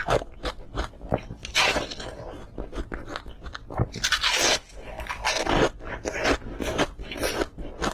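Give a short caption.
Close-miked bites and chewing of frosty frozen ice chunks: dense, irregular crunching that keeps going.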